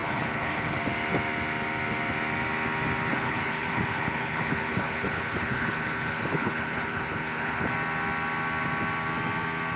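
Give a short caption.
Speedboat engine running at high speed with a steady pitch, heard from aboard, over the rush of water and wind.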